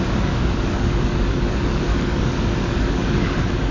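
Steady wind and water noise with a constant low hum throughout.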